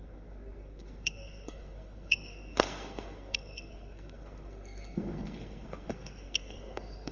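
Badminton rally: several sharp racket strikes on the shuttlecock, echoing in a large hall, with short high squeaks of shoes on the court floor between them and a dull thud of footwork about five seconds in.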